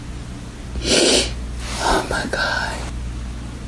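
A woman's stifled vocal outburst: one sharp burst of breath about a second in, then about a second of breathy, half-whispered voice.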